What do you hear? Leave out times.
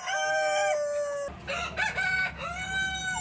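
Roosters crowing again and again, loud and close, with hens clucking.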